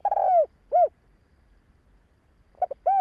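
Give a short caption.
Spotted dove cooing.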